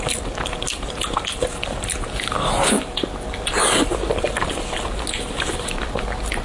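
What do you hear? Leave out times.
Close-miked eating sounds: biting and chewing grilled eel and spicy instant noodles, a steady run of small wet mouth clicks. Several louder slurps and sucks stand out.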